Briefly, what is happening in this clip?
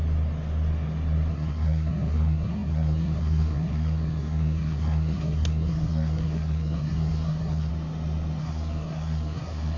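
Boat engine running steadily, a deep low throb that pulses evenly, with a hiss of water and wind over it.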